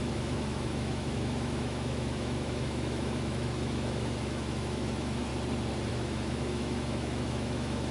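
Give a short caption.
A steady low hum under an even hiss, with no distinct events.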